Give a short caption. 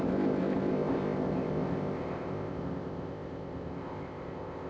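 Airbus A320 jet airliner taking off and climbing away at takeoff thrust.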